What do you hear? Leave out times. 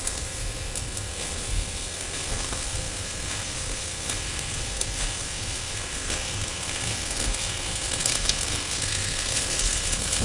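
Battered chicken pieces deep-frying in a pot of hot oil.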